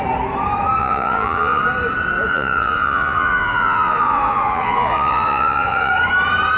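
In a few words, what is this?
siren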